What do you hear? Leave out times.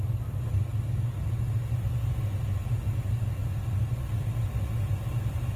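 Flight-deck noise of a Dassault Falcon 7X business jet on final approach: a steady, heavy low rumble with a faint hiss above it.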